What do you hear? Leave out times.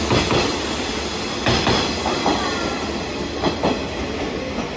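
JR 185 series electric multiple unit passing at speed, its wheels clacking over the rail joints in quick doubled and tripled knocks as each bogie crosses, over a steady hum.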